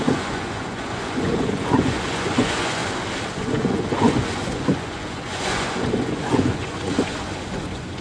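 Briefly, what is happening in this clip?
Heavy rain and wind buffeting the microphone, with the rush and splash of floodwater thrown up by a pickup truck driving through the flooded road.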